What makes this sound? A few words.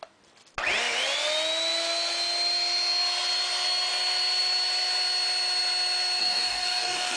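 hole cutter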